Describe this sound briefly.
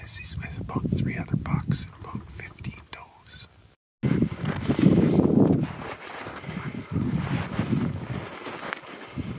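Low whispered voices with wind buffeting the microphone.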